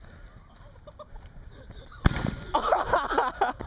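A single sharp firework bang about two seconds in, followed by about a second of loud, excited wordless yelling.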